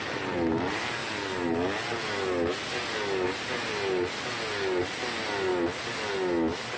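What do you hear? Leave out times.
A Yamaha underbone race bike's single-cylinder engine is revved hard on its stand.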